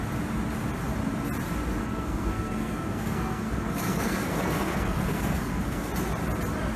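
Steady hum of a standing electric train's onboard equipment at a station platform, with a louder rushing noise rising about four seconds in and fading again.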